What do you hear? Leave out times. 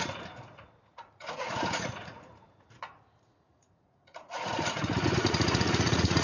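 Honda GX160 single-cylinder engine on a portable air compressor, running on propane: it sputters in a few short, uneven bursts.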